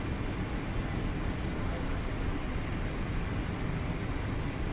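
Steady rush of airflow and jet engine noise inside the cockpit of a Cessna Citation XLS business jet in flight.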